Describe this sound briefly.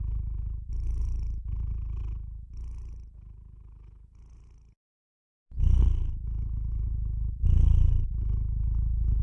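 Calico cat purring while asleep.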